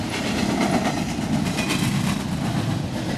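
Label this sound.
freight train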